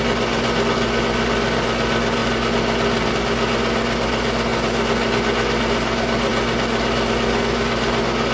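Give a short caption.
Technicolor 810 8mm film-loop projector running: a steady, unchanging mechanical hum from its motor and film mechanism.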